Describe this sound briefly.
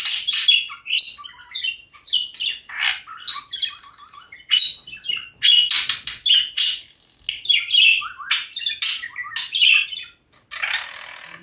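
Budgerigar warbling and chirping: a rapid, near-continuous run of short chirps, clicks and chattering notes, with stretches of sliding, wavering warble.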